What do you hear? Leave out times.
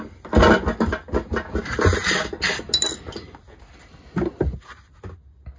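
Thin sterling silver candlestick parts being pried and crimped with pliers: irregular scraping, crinkling and clinking of metal on metal.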